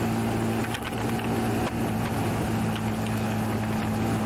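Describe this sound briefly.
BMW G310R's 313 cc single-cylinder engine running steadily as the motorcycle is ridden.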